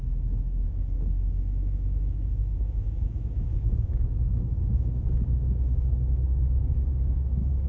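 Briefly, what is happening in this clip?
Car driving on a wet road, heard from inside the cabin.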